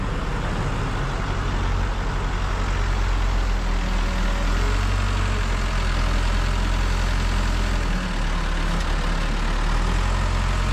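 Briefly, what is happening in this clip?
Heavy diesel engine of a JLG 10/55 telescopic handler running under load as it lifts a log, its engine note shifting up and down several times.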